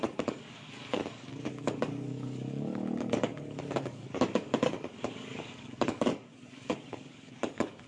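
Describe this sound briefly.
Fireworks bursting overhead in a continuous barrage of sharp bangs and crackles, fired in rapid irregular volleys.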